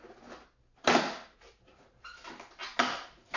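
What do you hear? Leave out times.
A cardboard shipping box being torn open by hand: a string of short ripping and scraping rasps of tape and flaps pulled apart.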